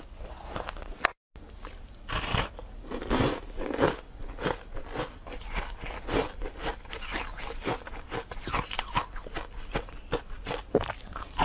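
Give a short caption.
Teeth biting and crunching through frozen ice, with dense, irregular crunches throughout.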